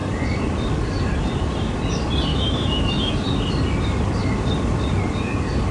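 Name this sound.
bird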